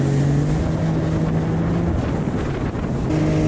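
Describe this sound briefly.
Yamaha WaveRunner jet ski engine running at speed over a rush of wind and water.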